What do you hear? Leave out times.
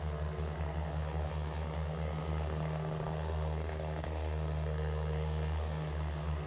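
Diesel engines of a New Holland 3630 and a Farmtrac 60 tractor running steadily under load, hauling a loaded sugarcane trolley. The engines keep up a low, even, throbbing beat.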